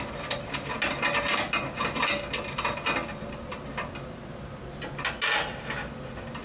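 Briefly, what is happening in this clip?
Metal clicks and knocks from hands working on a band saw's metal table.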